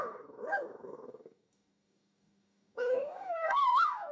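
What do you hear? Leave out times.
Puppy barking and yelping.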